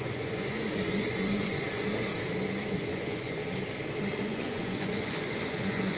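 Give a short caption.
Tractor engine running steadily under load while pulling a land-levelling scraper, heard from inside the cab as a constant hum with a steady whine.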